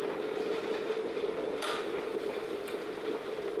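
Electric kettle heating water, a steady rumbling hiss, with one sharp click about two seconds in.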